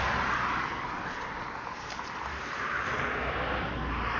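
Cars passing on the road. Their tyre noise swells near the start and again about three to four seconds in, over a steady low rumble.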